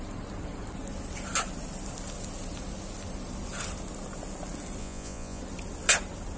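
Metal spoon clinking against a metal bowl three times as cooked beans are spooned out, the last clink the loudest, over a steady low background hiss.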